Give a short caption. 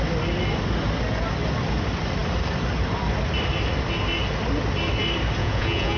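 Steady low rumble of idling vehicle engines in the street, with faint, indistinct voices mixed in.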